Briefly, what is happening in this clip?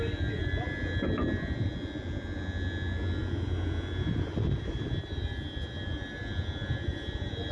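Electric locomotive E68066 creeping forward while shunting, its electrical equipment giving a steady high whine over a low hum.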